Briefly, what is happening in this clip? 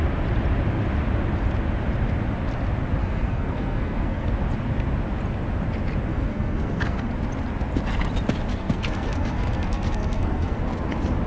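Hoofbeats of an Arabian mare cantering on soft dirt arena footing, over a steady low rumble.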